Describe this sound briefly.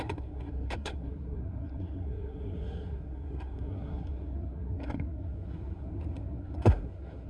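Truck engine idling, heard from inside the cab as a steady low hum. Scattered clicks and knocks from small items being handled sound over it.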